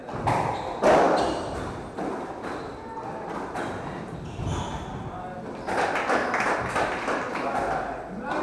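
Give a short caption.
A squash rally: the rubber ball cracks off the rackets and smacks against the court walls again and again in sharp, irregular hits that echo in the hall. Voices murmur underneath.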